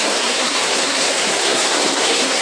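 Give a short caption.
A fast-flowing river rushing steadily.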